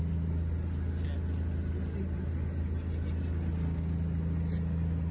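Scania 124 truck's diesel engine running steadily on the road, a deep, even drone heard from inside the cab.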